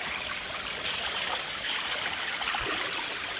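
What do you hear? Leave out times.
Thin sheet of water running down the sloped concrete face of a dam: a steady trickling splash with many small drips.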